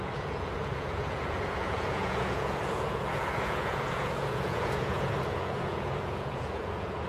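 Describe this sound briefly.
Heavy demolition excavators at work on a concrete building: diesel engines and hydraulics running steadily, with louder rough stretches now and then as the machines break into the structure.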